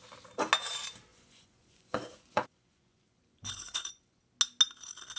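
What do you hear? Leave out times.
Rusty sheet-steel oil lamp parts clinking and scraping as they are handled and a metal screwdriver is worked against them to pry them apart. The sound comes in two irregular clusters of sharp clinks, with a quiet stretch between them.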